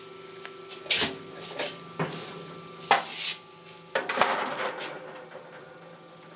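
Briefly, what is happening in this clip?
Metal clunks and clicks from a smoker's door and grates being handled.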